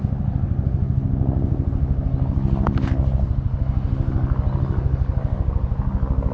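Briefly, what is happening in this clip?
A cat purring steadily and deeply, close to the microphone, while its fur is brushed.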